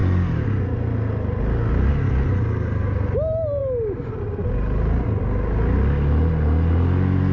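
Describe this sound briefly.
Small all-terrain vehicle engine running hard as it is ridden in snow, revving up and falling back again and again.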